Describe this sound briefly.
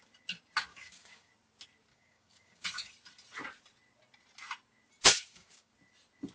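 Irregular clinks, taps and short scrapes of loose steel transformer-core laminations and the plastic winding bobbin being handled and set down on a bench as the core is stripped.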